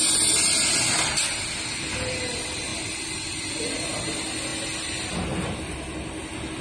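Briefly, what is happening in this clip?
PVC pipe extrusion line running.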